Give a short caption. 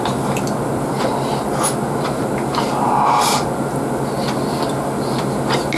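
Close-up eating sounds of a man chewing a meal of grilled hokke.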